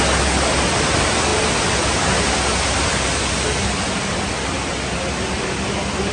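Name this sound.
rushing water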